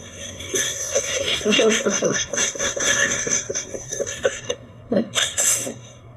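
An elderly woman laughing in a long run of quick, breathy chuckles, then a couple of short separate laughs near the end.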